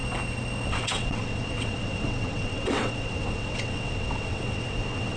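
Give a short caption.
Mouth sounds of a person eating half a lemon: a few short, sharp smacks and sucks.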